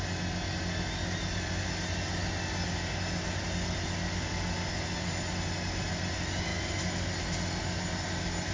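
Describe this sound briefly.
Steady low mechanical rumble with a few faint clicks.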